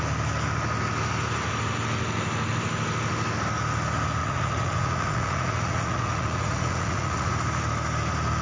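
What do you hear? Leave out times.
Heavy diesel engine running steadily at idle, a low even drone with a thin steady whine above it.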